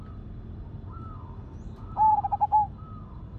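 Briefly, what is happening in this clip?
Zebra dove (perkutut) singing.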